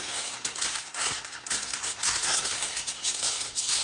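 Aluminum foil being pulled off the roll, torn on the box's cutting edge and crinkled while it is laid over the food, a dense irregular crackling.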